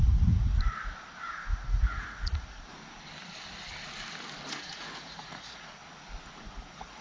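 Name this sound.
bird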